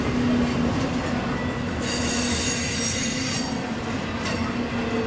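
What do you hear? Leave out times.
Double-stack intermodal freight cars rolling past close by, a steady run of steel wheels on rail.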